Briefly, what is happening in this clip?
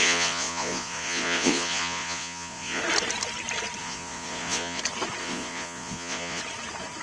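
Small waves lapping and splashing at the water's edge close to the microphone, rising and falling in uneven surges with scattered small clicks.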